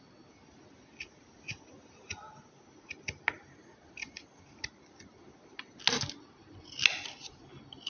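Kitchen knife peeling and cutting a piece of ginger on a stainless steel plate. Light scattered clicks of the blade first, then three louder knocks of the knife against the plate in the last couple of seconds.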